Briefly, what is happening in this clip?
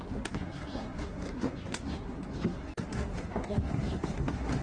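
Large curved chopping knife chopping minced meat and onion on a wooden board: rapid, irregular knocks.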